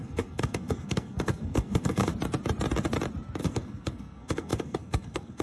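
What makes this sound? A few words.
firecracker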